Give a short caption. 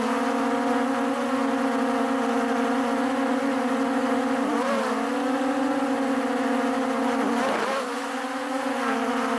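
DJI Mini 3 Pro quadcopter's motors and propellers whining steadily, heard from a camera mounted on top of the drone.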